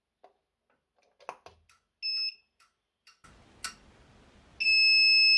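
Artillery Sidewinder X2 3D printer's buzzer beeping: a short beep about two seconds in, then a longer, louder steady beep near the end, with a few light clicks before it.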